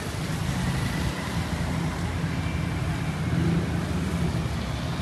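Steady noise of rain and road traffic on a wet street, with cars and a motorbike passing and a low rumble underneath.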